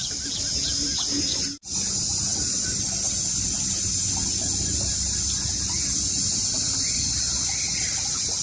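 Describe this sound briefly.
Outdoor wetland ambience: a steady high-pitched insect buzz with faint water trickling and sloshing as a fishing net is dragged through shallow water.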